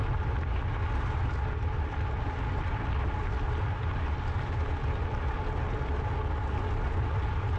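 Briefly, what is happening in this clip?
Gravel-bike tyres rolling over a gravel road with wind buffeting the microphone: a steady low rumble under an even gritty hiss, with a faint constant hum on top.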